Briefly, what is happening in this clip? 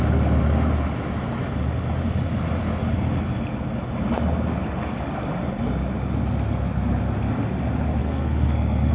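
Motorboat engine running steadily, a low rumble, with wind on the microphone.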